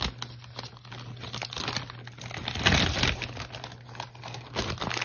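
Plastic packaging crinkling and rustling as a mailer and clear zip bags are handled, in irregular crackles with small clicks, loudest about two and a half seconds in.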